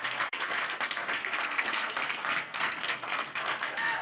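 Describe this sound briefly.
Audience applauding: dense hand clapping.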